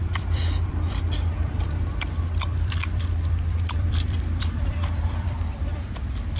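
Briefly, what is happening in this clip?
Knife cutting and prying through a roasted pig leg's crisp skin and meat.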